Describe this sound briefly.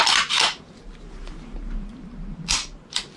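Handling noise from unpacking a pistol.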